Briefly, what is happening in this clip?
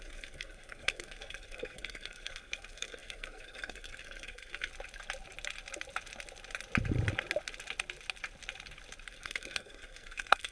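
Underwater sound picked up through a waterproof action-camera housing: a constant crackle of fine clicks.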